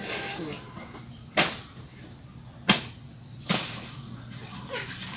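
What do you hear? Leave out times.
Insects droning in two high, steady tones.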